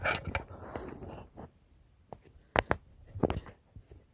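Handling noise on a phone as a charging cable is worked into it: rustling for about a second and a half, then a few short, sharp clicks.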